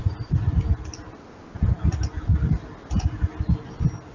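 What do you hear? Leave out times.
Irregular clicks and soft low thumps from handling a computer's mouse and keyboard, picked up by the computer's microphone over a faint steady hum.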